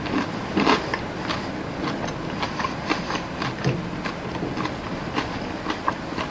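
A person chewing a bite of freshly baked beer bread: faint soft crunches and mouth clicks, the loudest about half a second in.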